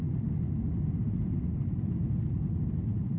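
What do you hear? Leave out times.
Cabin noise of a Boeing 737-900ER in its initial climb just after liftoff: the steady, loud, low rumble of its CFM56-7B engines at takeoff thrust together with the rush of air over the fuselage, heard from inside the cabin.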